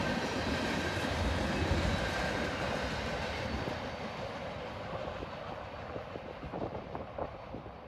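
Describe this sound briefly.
Union Pacific freight train cars rolling past on the rails, a steady clatter of wheels over rail joints.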